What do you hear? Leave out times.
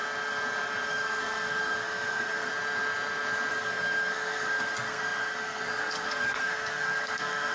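Electric stand mixer running steadily, beating cake batter, with a constant motor whine.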